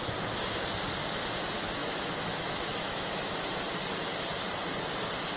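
Steady rushing of flowing water, an even hiss with no breaks, from a rain-swollen pond with strong water movement.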